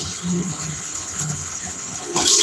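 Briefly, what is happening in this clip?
Raw potato chunks going into hot oil in a kadai and sizzling as they fry.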